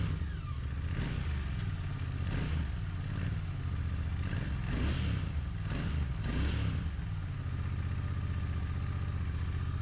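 Royal Enfield Continental GT 650's 648 cc parallel-twin engine running after two months standing unused, revved with the throttle about five times and then settling to a steady idle for the last few seconds.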